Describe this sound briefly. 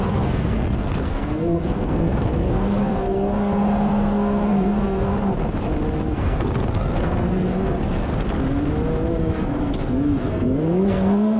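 Can-Am Maverick X3's turbocharged three-cylinder engine racing at full throttle, heard from inside the cockpit.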